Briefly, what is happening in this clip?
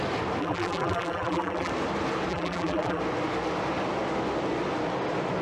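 A field of 410 sprint cars racing on a dirt oval. Their 410-cubic-inch V8s run loud and continuous at racing speed, with many engine notes overlapping and rising and falling in pitch as the cars go by and through the turns.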